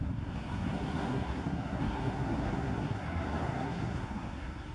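Ocean surf breaking and washing up the shore: a rush of water that builds about a second in and eases off near the end. Wind rumbles on the microphone underneath.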